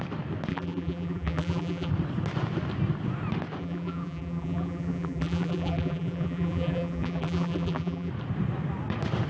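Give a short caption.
Aerial fireworks bursting: an irregular string of sharp bangs and crackles, several close together at times, over the low murmur of a crowd.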